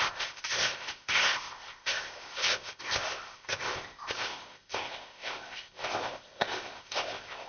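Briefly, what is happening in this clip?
Metal hoe blade scraping and spreading wet concrete, over and over: gritty strokes dragging through cement and gravel, with knocks where the blade strikes the stones.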